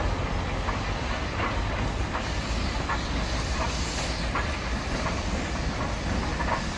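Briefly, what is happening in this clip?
LNER K4 steam locomotive hauling a goods train past.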